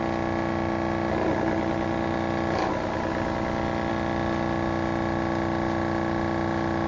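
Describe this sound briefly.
Homemade 'strange engine' running: its balloon diaphragm with magnets on top oscillates up and down, giving a steady buzzing drone made of several pitches held level.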